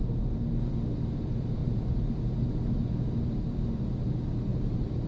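Floodwater rushing past in a stream swollen almost to the top of its banks: a steady low rumble.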